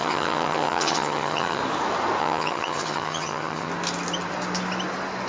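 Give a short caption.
European goldfinches twittering with short high chirps over a steady background hiss.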